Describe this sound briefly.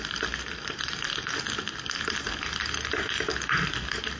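Carbonated drink fizzing in a glass mug: a steady crackle of many tiny bubbles popping.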